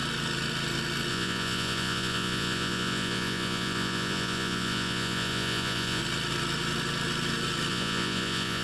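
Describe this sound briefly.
Scag zero-turn lawn mower's engine running steadily, its pitch wavering slightly.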